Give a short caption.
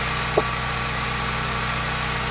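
Small gas engine of a Wolfe Ridge 28 Pro hydraulic log splitter running steadily.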